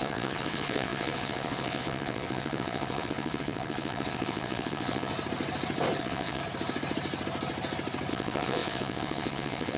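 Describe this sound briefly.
Homemade circular sawmill (serkel rakitan) running steadily, its blade ripping a log lengthwise into rafter timber: a constant motor drone under a dense grinding cut.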